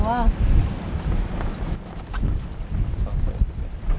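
Wind buffeting the microphone on an open deck, a steady low rumble, with a brief voice sound at the very start.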